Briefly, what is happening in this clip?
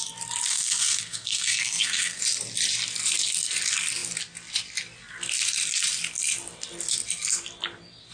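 Close-miked chewing and mouth sounds of a person eating flaky paratha with honey.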